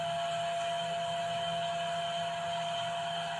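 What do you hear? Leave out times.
Steady machine hum with several held tones from the equipment unloading a liquid-oxygen tanker.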